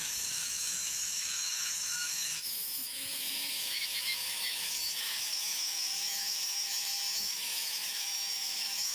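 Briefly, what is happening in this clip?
Angle grinder with an abrasive cut-off disc cutting through a steel bar.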